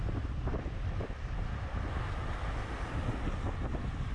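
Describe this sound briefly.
Wind buffeting the microphone over surf breaking and washing among shoreline rocks.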